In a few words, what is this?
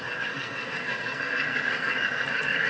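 model train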